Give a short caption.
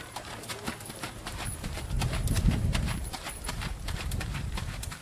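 Hoofbeats of a young Tennessee Walking Horse mare gaiting under saddle on a dirt track, a quick even run of muffled strikes.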